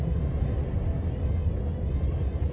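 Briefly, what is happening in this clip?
Cab noise of a 600-horsepower snowplow truck.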